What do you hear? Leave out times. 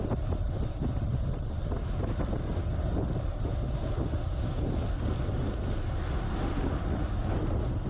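Steady wind rushing over the microphone of a bicycle being ridden, with a few faint clicks.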